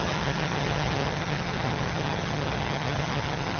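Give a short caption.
Sea surf breaking and washing over shore rocks: a steady rush of water noise with a deep rumble beneath it.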